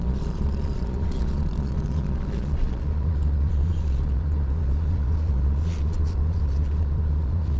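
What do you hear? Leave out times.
Fishing boat's engine running with a steady low rumble and hum.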